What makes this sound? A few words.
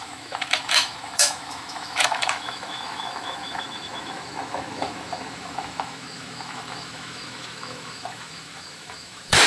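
rifle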